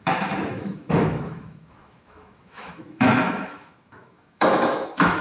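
Hinged doors of teak kitchen base cabinets, finished in Duco car paint, being swung and shut by hand: about six sharp knocks as the doors close against the cabinet frames, each ringing briefly.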